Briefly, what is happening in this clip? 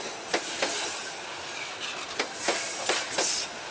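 Freight train of hopper cars rolling past close by, the wheels clacking over the rail joints in quick groups of knocks.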